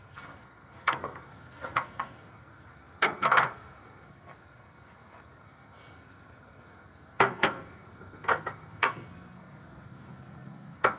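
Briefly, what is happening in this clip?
Cargo strap hardware clicking and clanking against a flatbed trailer's steel side rail as the straps over wire-rod coils are secured: about a dozen sharp knocks at uneven intervals, some single and some in quick pairs.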